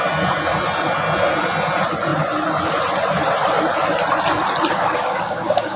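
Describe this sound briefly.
Water of a small stream flowing, a steady rushing hiss.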